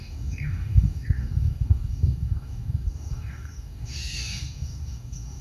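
Wild birds calling: a few short, downslurred whistled notes and, about three and a half seconds in, one harsh, raspy call. Under them is a low rumble with a couple of dull knocks.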